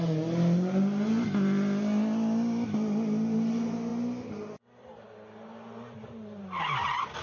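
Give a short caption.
Rally cars on a tarmac stage, one after another with sudden cuts between them, engines revving hard and dropping in pitch on each gear change or lift-off.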